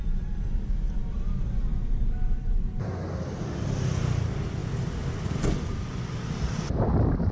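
Road vehicle noise in three cut-together stretches: a steady low rumble inside a moving van, then street traffic with one sharp click about five and a half seconds in, then a motor scooter riding along a street with wind on the microphone.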